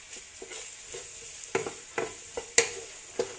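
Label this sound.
frying pan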